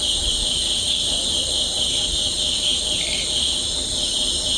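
Steady high-pitched insect chirring, without pause.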